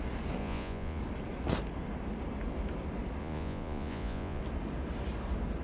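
Footsteps crunching in deep fresh snow, a few scattered crunches with one louder one just under two seconds in, over a steady low rumble.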